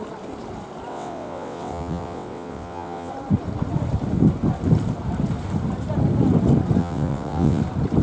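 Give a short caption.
Wind buffeting the microphone in uneven gusts, with faint, distant voices of people talking underneath.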